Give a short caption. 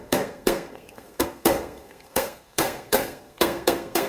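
A soft-faced mallet knocking on the galvanised sheet-steel frame of a multi-blade ventilation damper, tapping the damper's control mechanism into place.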